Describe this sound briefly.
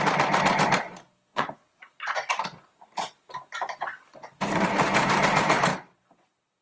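Brother four-thread overlocker (serger) stitching a seam in stretch jersey fabric.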